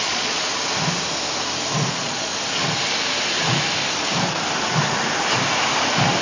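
Ty3 steam locomotive pulling away with a freight train. Its exhaust chuffs come about once a second at first and quicken as it gathers speed, over a steady hiss.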